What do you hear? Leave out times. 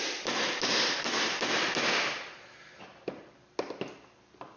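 Quick, repeated tapping as a metal pin is driven into a gel blaster's plastic body with a hand tool.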